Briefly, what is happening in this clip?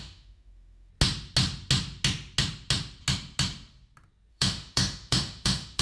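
A hammer striking a broad doming punch against a silver sheet in repoussé work, raising the metal from the centre outward.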